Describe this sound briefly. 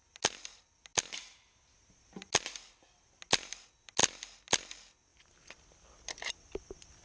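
An M4-style airsoft rifle firing single shots. Each shot is a sharp crack.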